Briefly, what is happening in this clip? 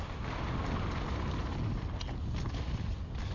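Mountain bike descending a rocky dirt trail: steady wind rumble on the camera microphone, with the crunch of tyres on loose gravel and many clicks and knocks as the bike rattles over stones.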